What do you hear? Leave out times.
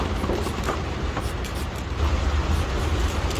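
Steady rain falling, with a low rumble coming and going underneath.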